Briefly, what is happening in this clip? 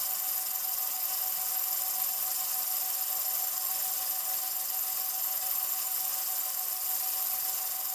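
Home-movie film projector running steadily: a constant mechanical whir with a high-pitched whine.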